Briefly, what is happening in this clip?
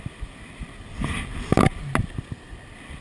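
Wind and water noise aboard a sailboat under way in a strong breeze, a low uneven rumble on the camera microphone.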